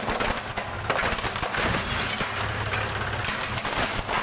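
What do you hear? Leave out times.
An old CRT television being crushed under a tractor's rear wheel: its plastic cabinet cracks, snaps and splinters in many sharp breaks, over the low hum of the tractor's engine running.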